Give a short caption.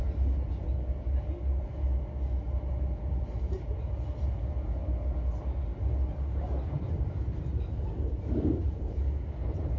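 High Speed Train (Class 43 power cars with Mark 3 coaches) running at speed, heard from inside a passenger coach.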